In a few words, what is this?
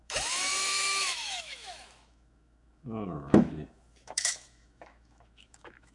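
cordless drill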